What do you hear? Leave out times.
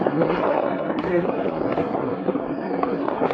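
City-wide New Year's Eve fireworks heard from afar: a dense, unbroken crackle of many firecrackers and bangs going off all at once, with short high whistles now and then.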